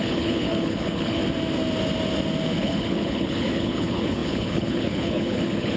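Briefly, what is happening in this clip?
Kobelco SK250 long-reach excavator's diesel engine and hydraulics running steadily, heard from inside the cab, with a whine that dips slightly in pitch a few times as the boom and bucket work.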